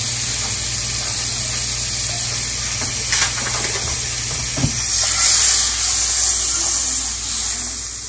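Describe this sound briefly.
Butter sizzling as it melts and foams in a hot nonstick frying pan.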